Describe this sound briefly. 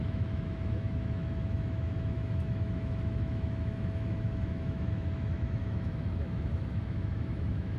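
Cabin noise of a Boeing 787 climbing after takeoff: a steady deep drone from its twin turbofan engines and the rushing airflow, with a thin steady tone running through it.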